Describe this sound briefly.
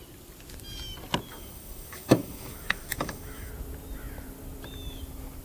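Rod and baitcasting reel being handled while a soft-plastic creature bait is flipped and worked: a few sharp clicks.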